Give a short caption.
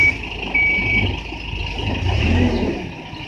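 A backhoe loader's diesel engine runs, its pitch rising and falling as it works.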